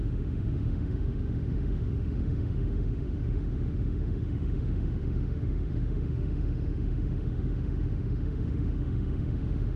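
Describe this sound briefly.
Racing motorcycle engines idling steadily, low and even, with no revving.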